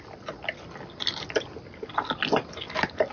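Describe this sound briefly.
A liliger (lion–liger hybrid) chewing and crunching food taken from a hand.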